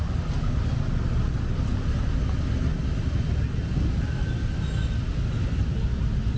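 Loud, steady low rumble of heavy rain and road traffic on a wet city street.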